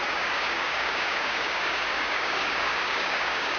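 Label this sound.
audience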